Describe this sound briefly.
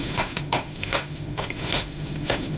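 A spoon stirring a thick butter, sugar and egg mixture in a stainless steel pot.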